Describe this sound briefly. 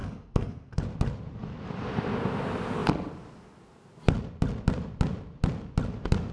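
Fireworks display.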